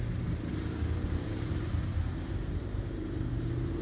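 A steady low mechanical hum, like a motor running, with no sharp knocks or clicks.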